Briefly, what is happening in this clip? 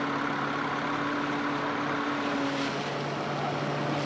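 Threshing mill driven by a vintage tractor, running steadily while threshing oats. It gives a continuous hum whose pitch shifts slightly a few times.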